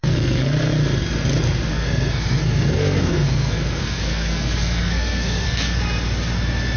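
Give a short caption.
Fire engine's motor running steadily to drive its water pump while a hose jet sprays.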